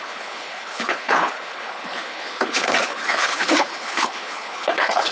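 Scattered knocks, clicks and scrapes as hard plastic model parts are handled and moved about in a cardboard box, at an irregular pace.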